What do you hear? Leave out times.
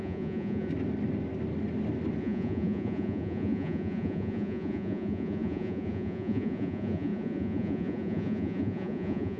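John Deere self-propelled swather running steadily, its diesel engine giving a constant hum with a light irregular clatter from the machine.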